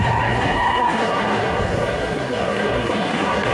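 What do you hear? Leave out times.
Steady hubbub of a crowd in a large sports hall, with voices and a few drawn-out high calls rising above it.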